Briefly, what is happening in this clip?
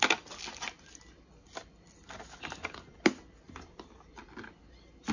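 Packaging and small items being handled on a surface.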